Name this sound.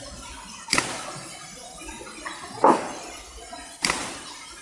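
computer mouse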